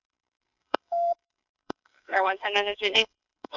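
Police radio traffic: transmitter clicks, a short beep just after a second in, and about a second of radio voice in the second half.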